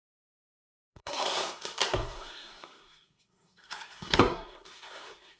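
Cardboard mailer box handled on a tabletop: rustling and scraping, with two hard thumps about two seconds apart, the second the louder.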